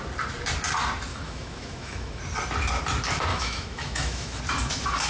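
A few faint, brief scrapes of a kitchen knife cutting the fillet away from a sea bass along its backbone.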